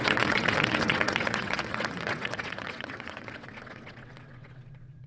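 A small audience applauding, with irregular hand claps thinning out and fading away over the first three to four seconds. A faint steady low hum is left after the clapping stops.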